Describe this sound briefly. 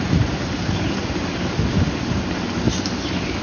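Stuffed flour pastries deep-frying in hot oil in a steel karahi: a steady sizzle and bubbling.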